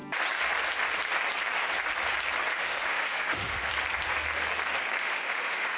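Audience applauding steadily, after a moment of acoustic guitar that cuts off abruptly at the start.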